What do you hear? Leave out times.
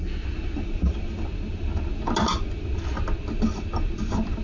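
Plastic clicking and light scraping as the centre knob of a round air-conditioning vent is turned by hand to open or close the airflow.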